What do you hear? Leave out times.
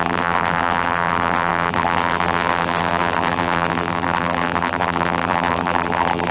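Road traffic: a steady hum of tyres and engines.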